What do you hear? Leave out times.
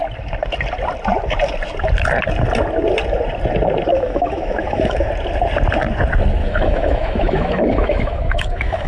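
Water splashing and gurgling around a camera being dipped into clear lake water.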